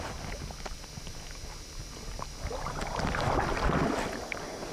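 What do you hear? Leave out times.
Wind buffeting a helmet-mounted camera microphone over water rushing and spraying against a windsurf board sailing through chop. The noise comes in surges.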